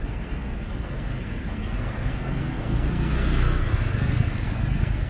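Street traffic: a car passes by on the road alongside, its tyre and engine noise swelling about three and a half seconds in over a steady low rumble.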